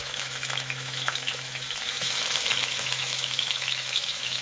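Venison burger patties sizzling and crackling as they fry in a pot on a portable camp stove, with a steady run of small pops and a low steady hum underneath.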